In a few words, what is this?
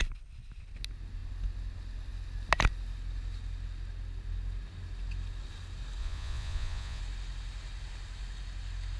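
boat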